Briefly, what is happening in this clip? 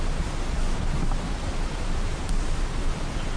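Steady outdoor background noise.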